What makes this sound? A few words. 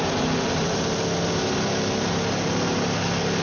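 tractor engine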